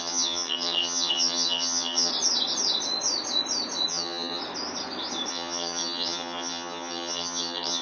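Eurasian skylark singing: a long, unbroken run of quick, high, warbling chirps.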